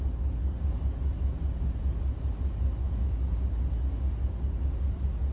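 Steady low rumble of the ferry European Causeway under way, heard from her open deck, with wind buffeting the microphone.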